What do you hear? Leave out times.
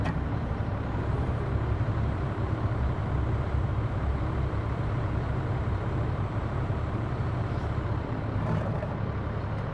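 International 7500 crane truck's diesel engine running steadily, powering the crane's hydraulics while the outriggers are worked.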